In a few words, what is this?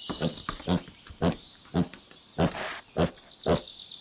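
rabbit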